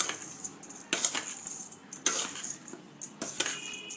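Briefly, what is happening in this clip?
A metal spoon scrapes and knocks against a stainless steel bowl while stirring sugar into cooked rice.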